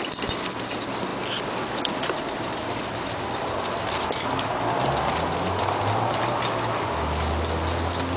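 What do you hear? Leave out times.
Persian kittens playing with cat toys: a scatter of small taps, ticks and clicks from paws and toys.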